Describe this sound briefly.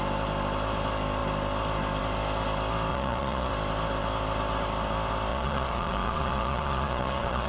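Two-stroke motorized-bicycle engine running under way as the bike is ridden.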